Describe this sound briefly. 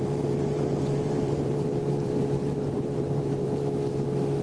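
Small outboard motor on an inflatable boat running under way, a steady engine drone whose pitch shifts with the throttle.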